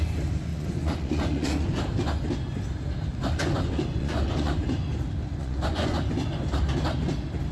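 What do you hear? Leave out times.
Open-top freight wagons rolling past, their wheels clacking over rail joints above a steady low rumble.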